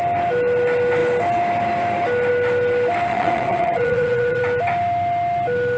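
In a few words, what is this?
level crossing alarm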